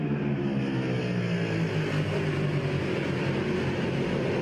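Racing motorcycle engine running at high revs, its pitch easing down over the first two seconds and then holding steady.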